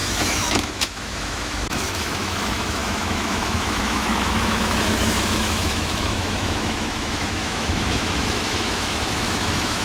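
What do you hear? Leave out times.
Steady rushing noise of a rainy town street, with a low rumble underneath.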